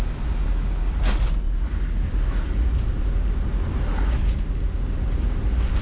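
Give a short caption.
Car driving along: a steady low engine and road rumble, with a few short clicks and knocks.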